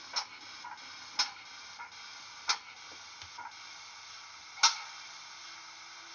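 Model steam locomotive DCC sound: a GWR Hall's exhaust chuffs from a Jamie Goodman sound file, played through a megabass speaker in the tender of a Bachmann OO model. Slow, sharp chuffs about once a second with fainter clanks between, spacing out towards the end, the last about two seconds after the one before, with a faint low hum coming in near the end.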